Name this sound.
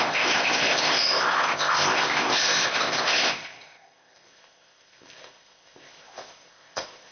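garage door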